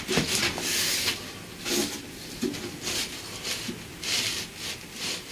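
Large sheet of cardboard rustling and scraping as it is handled and pressed against a wooden timber frame: a string of short, irregular scrapes, the loudest a sharp knock just after the start.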